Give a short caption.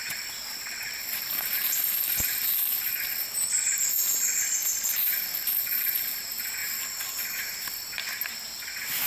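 Insects chirping in a steady pulsing rhythm.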